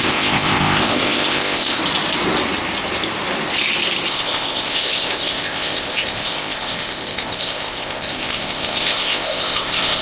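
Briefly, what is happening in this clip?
Stuffed teasel gourds deep-frying in hot refined oil: a steady crackling sizzle, with occasional knocks of a wooden spatula as they are turned over in the pan.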